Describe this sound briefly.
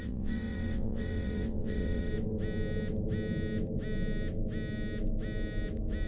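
Smartphone signalling an incoming call.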